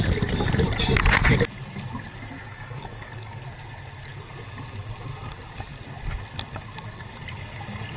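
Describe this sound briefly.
Underwater recording of a scuba diver's exhaled bubbles from the regulator, coming in gurgling bursts.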